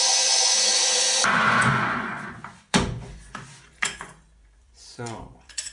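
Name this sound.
drill press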